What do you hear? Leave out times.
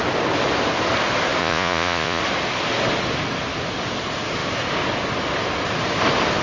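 Ocean surf breaking and washing in as whitewater: a steady rushing noise.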